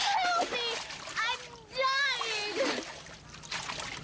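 A girl crying out in a high voice about three times while thrashing and splashing in water.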